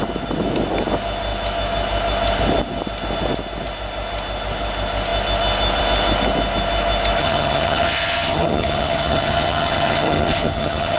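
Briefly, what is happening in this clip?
EMD SD70M-2 diesel-electric locomotive, with its 16-cylinder two-stroke 710 engine, rumbling slowly past with a steady engine drone and a steady whine. Wheels click over the rail joints.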